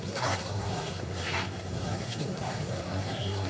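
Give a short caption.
A spatula stirring thick semolina sheera in a pan as the milk cooks off, with irregular scrapes and taps against the pan over a low steady hum.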